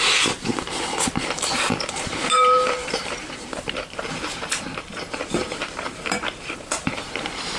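Metal spoon clicking and scraping against a glass bowl as chatpatey is stirred and scooped, with one louder ringing clink about two seconds in, and close-up chewing of the crunchy mix.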